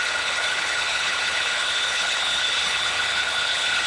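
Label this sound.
circular saw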